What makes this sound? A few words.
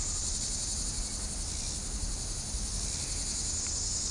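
insects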